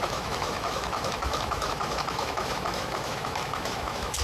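Egg, powdered sugar and oil being beaten by hand in a bowl: the utensil knocks against the bowl in a steady rhythm of about three strokes a second.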